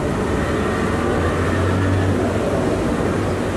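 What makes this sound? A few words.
street traffic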